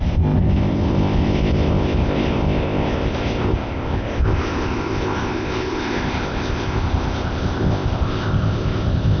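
Twin-engine turboprop plane's engines and propellers running steadily as it moves on the ground, cutting in sharply a moment in.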